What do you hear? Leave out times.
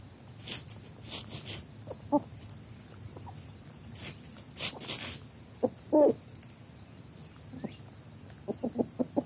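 Backyard hens clucking softly in short, scattered calls while foraging.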